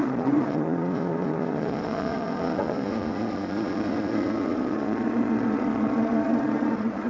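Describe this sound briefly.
BMW 318is race car's four-cylinder engine heard from inside the cabin at racing speed, its note repeatedly climbing under acceleration and dropping back through gear changes and braking, over road noise.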